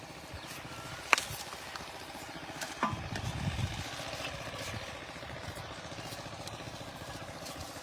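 A small engine running steadily, a low, evenly pulsing drone, with a sharp click about a second in and a short burst of low rumbling noise around three seconds in.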